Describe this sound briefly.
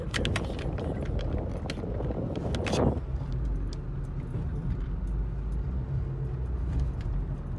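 Car cabin sound as the car pulls away and drives in city traffic: a steady low engine and road rumble, with scattered light clicks and rattles inside the car.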